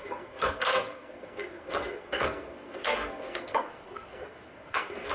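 About a dozen irregular sharp clicks and knocks as the handle and handle bezel of a 1959 Hoover Senior 638 upright vacuum cleaner are worked and checked by hand.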